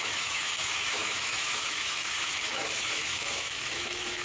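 Sambar tempering sizzling in hot sesame oil in a small pan: shallots, spices and freshly added curry leaves frying with a steady hiss while a steel ladle stirs them.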